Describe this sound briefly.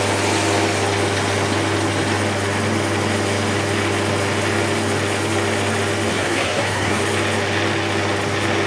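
Shimpo RK10 potter's wheel motor humming steadily, with the soft swish of wet hands pressing and rubbing stoneware clay as it spins.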